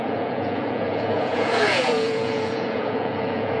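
NASCAR Cup stock car's V8 engine running at full speed, played through a television's speaker: a steady rush that swells about two seconds in as the car passes the microphone, its pitch dropping and then holding.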